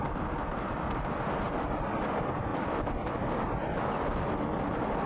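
Steady rumble of a moving vehicle ridden in, with wind buffeting the microphone.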